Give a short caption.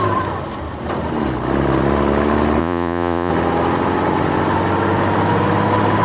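A vehicle engine accelerating.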